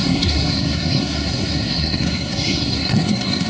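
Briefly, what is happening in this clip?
A steady low motor hum with a continuous high-pitched whine above it, and a couple of faint knocks.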